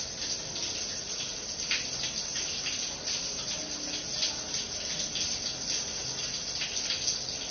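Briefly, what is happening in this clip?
Shower running, a steady hiss of water spraying onto a wet tiled floor, with many small sharp splashes and drips on top.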